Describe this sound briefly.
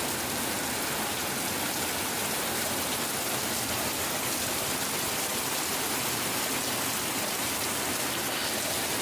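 Heavy rain falling steadily, growing gradually louder over the stretch.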